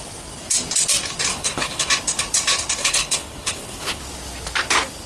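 A quick run of small, sharp clicks, several a second, lasting about three seconds, loudest at the start, then a few scattered clicks near the end.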